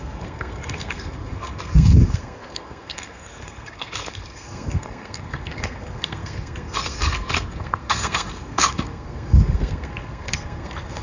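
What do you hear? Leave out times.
A kitten chewing and biting at a piece of meat held in a person's fingers: soft, quiet chewing with many small clicks, and a few dull thumps.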